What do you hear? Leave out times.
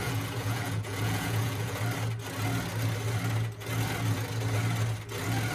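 Longarm quilting machine running and stitching continuously while free-motion quilting feathers in its stitch-regulated cruise mode.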